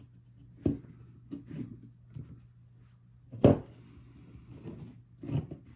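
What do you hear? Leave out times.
Handling noises from wiring work: scattered light clicks and rustles of fingers twisting thin wires and knocking against a plastic bug-zapper housing, over a steady low hum.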